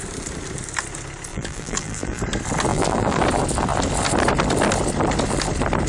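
Car driving through deep snow on a wheel fitted with snow chains: a churning noise of tyre, chain and packed snow with many sharp clicks. It grows louder and steadier about two and a half seconds in.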